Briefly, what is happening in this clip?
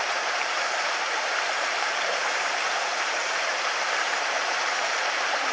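Steady rush of flowing water, even and unbroken throughout.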